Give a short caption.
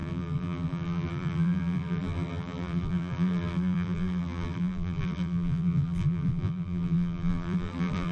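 Rally car engine driven hard, heard from inside the stripped, roll-caged cabin, its revs rising and falling with throttle and gear changes.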